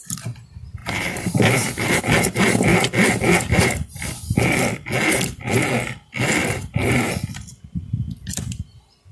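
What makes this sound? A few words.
snare cable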